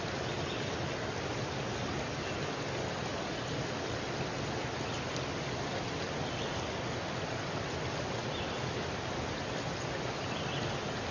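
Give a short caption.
Steady, even rushing hiss like rain or running water.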